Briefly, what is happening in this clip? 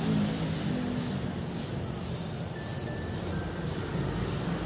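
Gravity-feed air spray gun hissing as paint is sprayed onto motorcycle parts.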